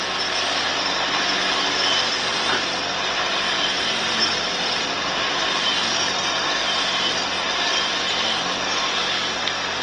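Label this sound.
power tool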